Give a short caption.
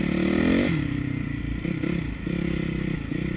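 Yamaha dirt bike engine running on a rocky trail, its pitch rising and falling as the throttle is worked.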